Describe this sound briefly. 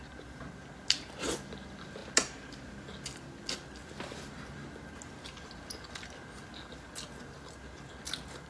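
A person chewing mouthfuls of rice and chicken curry eaten by hand, close to the microphone: soft wet chewing with irregular clicks and smacks of the mouth. A faint steady high tone hums underneath.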